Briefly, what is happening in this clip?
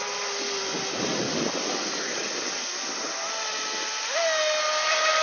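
Electric RC speedboat's brushless inrunner motor (3660-size, 3060 kV) whining at speed over the hiss of water spray.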